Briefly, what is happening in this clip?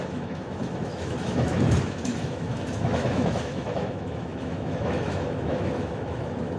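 Inside a MAZ-105 city bus under way: steady engine and road noise with a constant whine.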